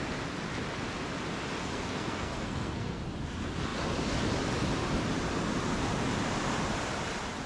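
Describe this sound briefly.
Atlantic surf breaking and washing up over the sand at the water's edge: a steady rush of foam that swells and eases as each wave comes in and draws back.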